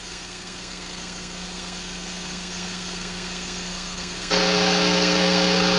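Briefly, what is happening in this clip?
A steady low hum with faint hiss, slowly growing louder.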